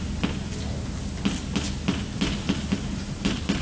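Chalk tapping and scraping on a blackboard while writing: a quick, irregular series of short sharp taps, about three a second.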